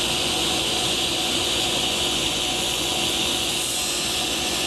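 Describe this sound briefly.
Table saw cutting a long bevelled miter through a wooden panel, a steady sawing noise with the motor's hum beneath.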